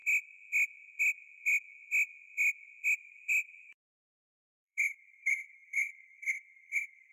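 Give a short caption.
Cricket chirping.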